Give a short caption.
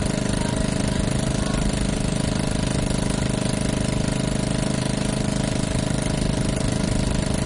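An outrigger fishing boat's engine running steadily.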